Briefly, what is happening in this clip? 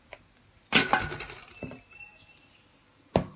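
Metal cake pan of batter knocked down repeatedly on a wooden board, tapped to settle the batter and even its top.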